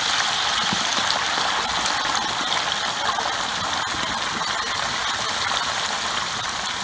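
Whole turkey being lowered slowly into hot frying oil at about 375°F, the oil bubbling and sizzling around it in a steady rush with fine crackles that eases a little toward the end.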